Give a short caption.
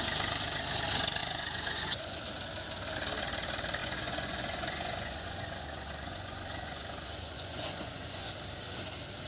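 Farm tractor diesel engines running steadily while a tractor hauls a trolley loaded with soil through mud.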